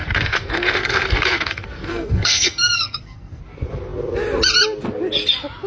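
Plastic treat bag crinkling for about two seconds, then a squeaky rubber toy squeezed in short high squeaks, a few times over the next few seconds.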